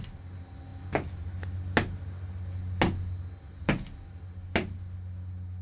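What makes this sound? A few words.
knocks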